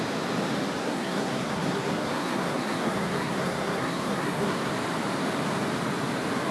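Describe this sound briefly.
Steady rush of a creek in flash flood, the floodwater running as a fast, churning torrent.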